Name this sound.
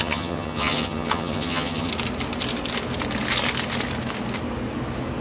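bearing handling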